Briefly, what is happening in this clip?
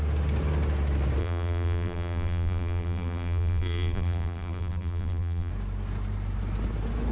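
Jeep engine running loudly as it drives a rough hill track, a steady low drone that shifts pitch a few times as it changes speed.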